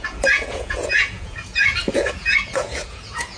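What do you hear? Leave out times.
Chickens clucking: a busy series of short, repeated calls, with sharp clicks here and there.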